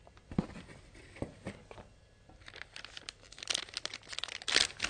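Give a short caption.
Plastic anti-static ESD bag crinkling and rustling as it is handled.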